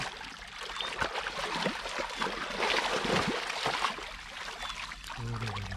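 Hands churning and splashing through shallow muddy water and mud while feeling for fish: a continuous jumble of sloshing and splashing, loudest around the middle.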